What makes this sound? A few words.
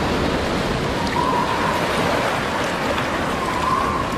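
ocean waves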